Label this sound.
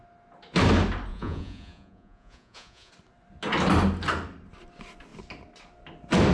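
car door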